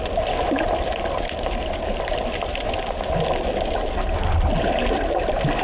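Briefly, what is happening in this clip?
Underwater ambience heard through a GoPro's waterproof housing: a muffled, steady rush of water with scattered crackling clicks. A few dull thumps come through.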